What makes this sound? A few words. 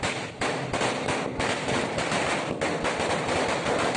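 firecrackers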